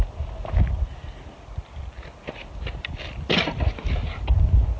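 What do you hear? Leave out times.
Shovel scooping and spreading a soil mix over a seed bed, with scrapes and dull knocks at irregular intervals and footsteps.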